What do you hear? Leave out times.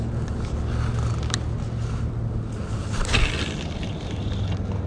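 A steady low motor hum.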